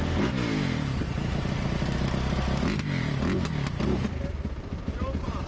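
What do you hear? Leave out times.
Several dirt bike engines running at idle.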